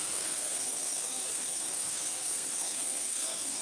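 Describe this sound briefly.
Angle grinder grinding the steel of a propane tank, a loud, steady, high-pitched grinding noise.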